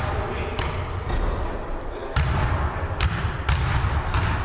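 Basketball bouncing on a wooden sports-hall floor, with irregular knocks from the ball and players' shoes, and a short sneaker squeak near the end.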